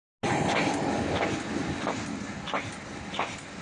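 Semi-automatic paper bag making machine running, starting about half a second in: a steady mechanical noise with a sharp clack about every two-thirds of a second as the machine cycles.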